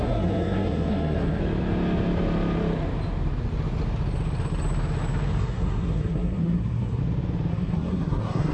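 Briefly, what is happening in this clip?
Motorcycle engine running steadily at low revs, heard from on board the bike as it rides through city streets with traffic around it.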